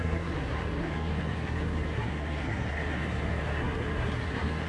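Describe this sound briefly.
Go-kart engine running steadily at speed. Its even note sits under a constant rushing noise.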